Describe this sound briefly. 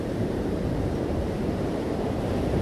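Ocean surf breaking and washing up over a sandy beach among rocks.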